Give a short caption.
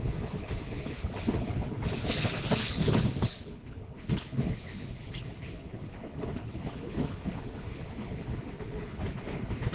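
Indian Railways express passenger coach running on the rails, heard from the open door: a steady rumble with wheels clattering over the rail joints.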